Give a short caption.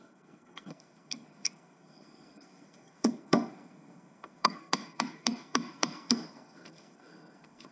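Hammer strikes knocking copper windings out of an electric motor stator. The blows come in quick runs of several, with pauses between.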